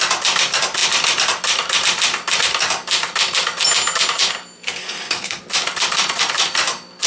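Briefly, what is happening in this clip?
Typing on a 1967 Signature 440T manual portable typewriter, built by Brother: fast runs of keystrokes with the typebars striking the platen, broken by brief pauses a few times.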